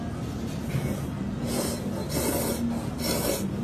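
A person slurping ramen noodles with chopsticks: a run of about four noisy sucking pulls in the second half.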